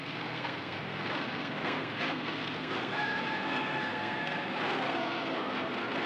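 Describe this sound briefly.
Several motorcycle engines running together.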